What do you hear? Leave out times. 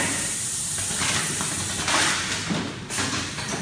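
Pneumatic automatic bag-filling machine running: a steady hiss of compressed air under a low hum.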